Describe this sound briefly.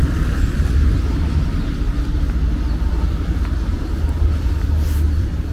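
Outdoor city street ambience: a steady low rumble with a faint even hiss above it.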